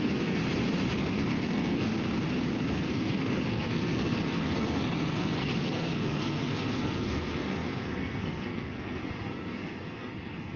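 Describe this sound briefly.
Freight train of rail tank wagons passing at speed: loud, steady noise of wheels running on the rails.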